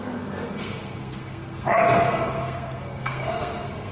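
A dog gives one loud, sudden call about two seconds in. The call holds a clear tone that fades away over about a second and a half.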